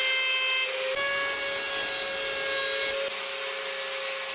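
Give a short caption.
Table-mounted router running at speed with a steady whine while a wooden strip is fed across its bit to cut grooves.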